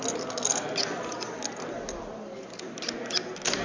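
Poker chips clicking faintly as they are handled on the felt, a scatter of light, irregular clicks.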